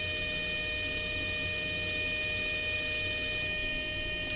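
Mini lathe running at steady speed during a thread-cutting pass, its motor and drive giving a steady hum with a high whine.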